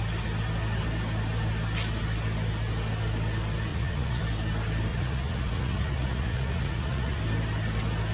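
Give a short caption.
Steady outdoor ambience: a constant low motor-like hum under an even hiss.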